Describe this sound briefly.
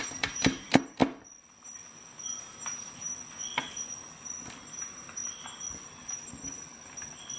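Woven-nylon multitool sheath handled close up: rustling and scraping of the fabric.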